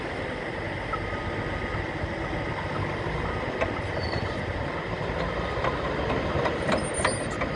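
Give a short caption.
Caterpillar D6N LGP bulldozer backing along a lowbed trailer deck.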